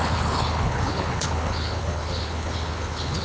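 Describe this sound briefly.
Long-winged conehead bush-cricket stridulating.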